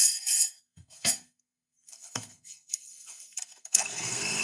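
A few short knocks and rustles of handling at a glass mixing bowl. Then, about four seconds in, an electric hand mixer switches on and runs steadily on low speed, beating powdered sugar into an egg and butter batter.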